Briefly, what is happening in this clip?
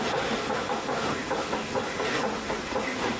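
Small DMF Stirling hot-air engine running slowly while it warms up.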